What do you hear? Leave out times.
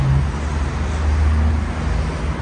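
Road traffic on a busy city street.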